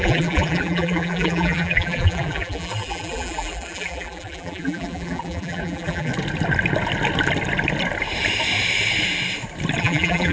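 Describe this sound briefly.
Scuba diver breathing through a regulator underwater.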